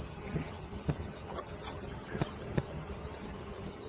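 Honey bees buzzing around an opened hive, over a steady high-pitched insect drone, with a few faint clicks.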